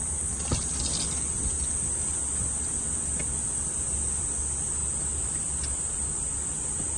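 A portable fridge's lid is opened with one sharp click about half a second in, followed by a brief rustle. Under it runs a steady high-pitched chorus of insects.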